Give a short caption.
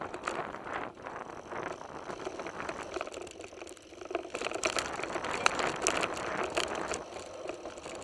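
Mountain bike riding over a rough dirt singletrack, picked up by a camera mounted on the bike: a steady rattle and crunch of tyres and frame, with frequent sharp clicks and knocks over bumps.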